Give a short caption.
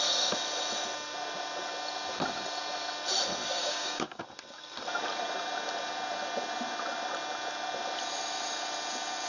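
Underwater scuba-dive audio from a camcorder in its housing: a steady mechanical hum made of several fixed tones, with a few hissing bursts of exhaled regulator bubbles and scattered sharp clicks and knocks.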